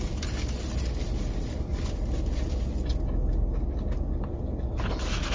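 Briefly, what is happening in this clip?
Chewing a crunchy fried chicken sandwich, with small crackles and clicks over a steady low hum.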